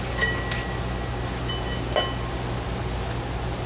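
A few light clinks of a glass pot lid against a small cookware pot as the lid is handled and lifted off, each ringing briefly; the sharpest comes about two seconds in. A steady low room hum runs under them.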